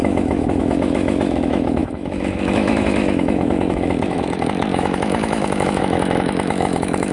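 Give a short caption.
Two-stroke chainsaw engine running steadily.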